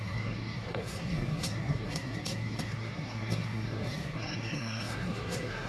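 A knife scraping the scales off a large whole fish in quick, regular strokes, roughly two a second, each a short sharp scrape. A steady low hum runs underneath.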